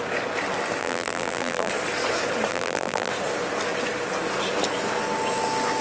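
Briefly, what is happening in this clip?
Outdoor crowd ambience: a steady background of street noise with faint, scattered chatter from people standing about.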